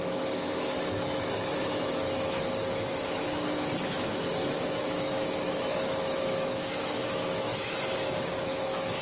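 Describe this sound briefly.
Food-processing machinery running.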